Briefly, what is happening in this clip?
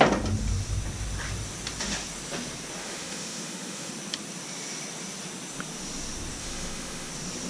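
Screwdriver working on the metal brackets of a Mercury outboard powerhead.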